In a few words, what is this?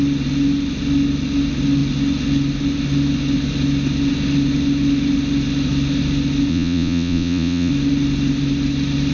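airplane engine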